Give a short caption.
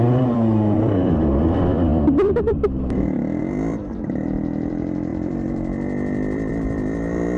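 Motorcycle engine revving hard again and again, its pitch climbing and dropping.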